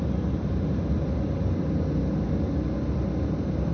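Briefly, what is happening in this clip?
Cabin noise inside a Cessna 208B Grand Caravan in flight: its single Pratt & Whitney PT6A turboprop engine and propeller running steadily.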